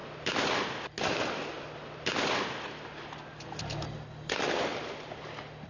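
Police gunfire and blasts on a city street: five loud reports at uneven intervals, each followed by echo, with a few fainter cracks in between. Police are firing sound grenades, tear gas canisters and shots to scatter a crowd.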